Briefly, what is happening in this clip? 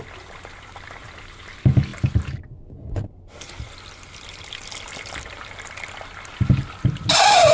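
Small hand pump sucking standing water out of a dishwasher sump through a clear tube.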